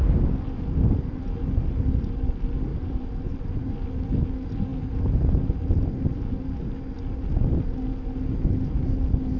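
Wind noise on the microphone of a camera riding on a moving electric bike, a dense uneven low rumble, with a steady low hum running under it.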